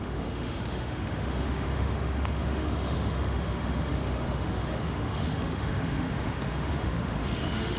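Steady wash of heavy rain mixed with road traffic, with wind rumbling on the phone's microphone.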